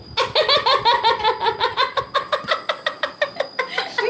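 A woman laughing heartily: a long run of quick, high "ha" pulses, about six a second, tapering off toward the end.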